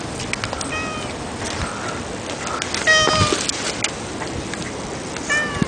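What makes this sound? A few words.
cat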